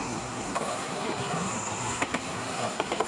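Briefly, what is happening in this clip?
Electric commuter train running past a railway level crossing.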